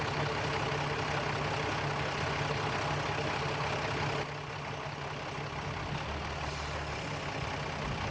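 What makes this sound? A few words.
diesel railcar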